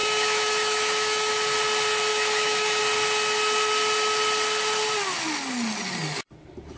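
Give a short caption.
Drill press running at a steady speed, spinning a wooden wheel on a bolt mandrel while it is sanded round, a steady whine over a hiss.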